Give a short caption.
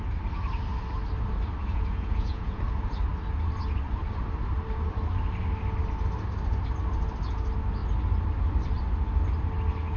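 Diesel train engine idling with a steady low rumble and hum.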